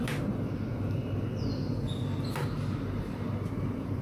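A wide kitchen knife cutting through winter melon and knocking on a plastic cutting board: two sharp chops, about two seconds apart.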